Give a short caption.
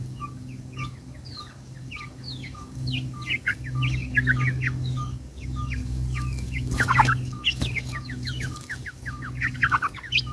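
Natal spurfowls feeding at seed on a wooden log.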